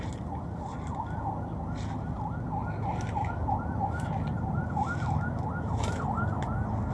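A bird calling a long, even series of short, arched notes, about three a second, over footsteps rustling through grass and dry leaves.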